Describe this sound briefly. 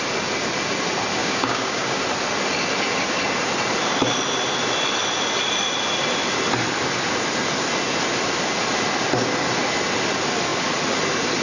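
Sparkling-wine disgorging line running: a steady mechanical hiss and clatter of conveyors and machinery.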